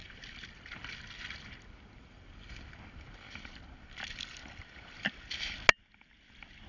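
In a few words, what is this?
water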